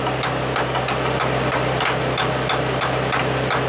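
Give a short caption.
Overhead welding done as stitch welding.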